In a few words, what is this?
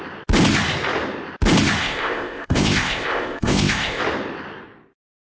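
pistol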